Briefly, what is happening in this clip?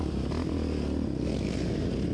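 Yamaha Raptor 700R's single-cylinder four-stroke engine running steadily under way, its revs rising and falling with the throttle.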